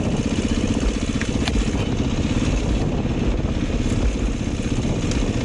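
Dirt bike engine running at low, steady revs on a downhill trail ride, with a few light clicks a little before one and a half seconds in.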